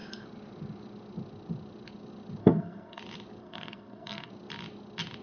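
Freshly cleaned and lubricated Proto 5449 half-inch drive ratchet worked by hand, its pawl clicking over the gear teeth in short runs about twice a second through the second half. A single louder knock comes a little before halfway.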